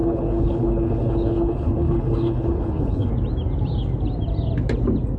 Sound effects > Vehicles
VEHMech-Samsung Galaxy Smartphone, CU Automatic Trunk, Close Nicholas Judy TDC
An automatic trunk closing. Birdsong in background.
automatic, car, close, Phone-recording, trunk